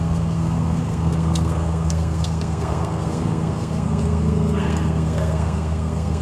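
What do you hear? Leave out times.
Steady low machine hum at a constant pitch, with a few faint clicks of a taped wiring harness being handled.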